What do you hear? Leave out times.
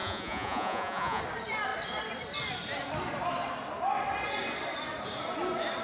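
Basketball game in a gymnasium: a basketball bouncing and sneakers squeaking in short bursts on the hardwood court, with players and spectators calling out. The sound echoes in the large hall.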